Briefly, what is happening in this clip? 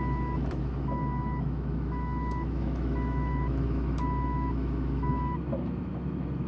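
1996 John Deere 892 ELC excavator's diesel engine running steadily with a held hydraulic tone.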